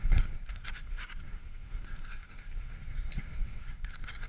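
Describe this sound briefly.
Heavy panting in quick repeated breaths, over the low rumble and rattle of a mountain bike rolling down a leaf-covered dirt trail.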